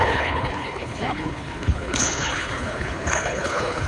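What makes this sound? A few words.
whistle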